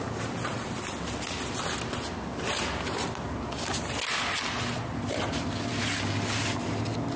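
Handling noise from a handheld camcorder being carried and moved: scattered light clicks, taps and rustles, the sharpest a little before four seconds in.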